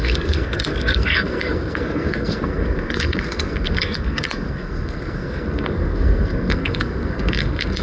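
Tuxedo cat crunching dry kibble: irregular sharp crunches as it chews, bunched in short runs near the start, about four seconds in and again near the end.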